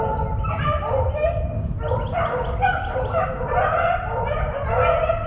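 A pack of beagles baying in chorus, many overlapping voices without a break, the sound of hounds running a rabbit's trail.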